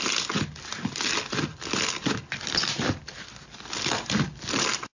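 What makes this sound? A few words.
slime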